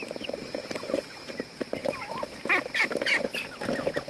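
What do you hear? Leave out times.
A crowd of young ducks and chicks calling and peeping as they are fed.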